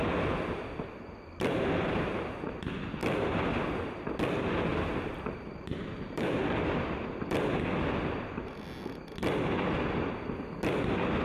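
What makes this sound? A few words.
firework cake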